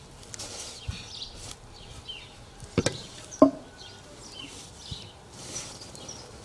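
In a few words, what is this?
rooster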